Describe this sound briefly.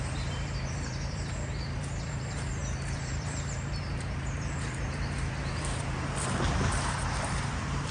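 Mini excavator's diesel engine running at working revs.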